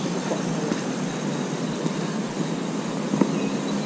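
Steady rushing noise of a flowing stream, even throughout with no distinct events.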